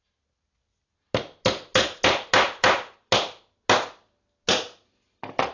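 Soft-faced hammer tapping dot position markers into an ebony fretboard: about eleven sharp taps starting about a second in, quick at first, then spaced further apart.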